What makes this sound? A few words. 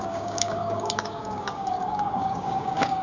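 water splashing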